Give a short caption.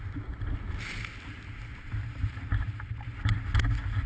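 Wind buffeting the microphone during a ski descent of a snowy couloir, over the hiss and scrape of skis on snow.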